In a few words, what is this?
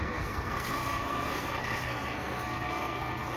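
bus engine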